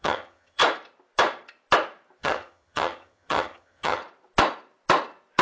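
Wooden hammer handle tapping a seized piston down the cylinder bore of a 5 hp Briggs & Stratton flathead engine block to knock it free, with eleven steady, moderate strikes, about two a second, each with a short metallic ring.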